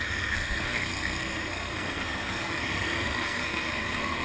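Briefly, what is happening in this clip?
Go-kart engine running at speed around an indoor track, its pitch climbing as the kart accelerates out of corners.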